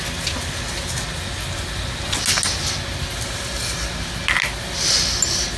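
Two pairs of sharp clicks, about two seconds apart, from the acrylic nail brush knocking against the small plastic powder jars, over a steady low hum.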